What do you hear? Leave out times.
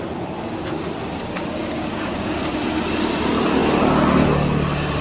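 A motor vehicle passing by.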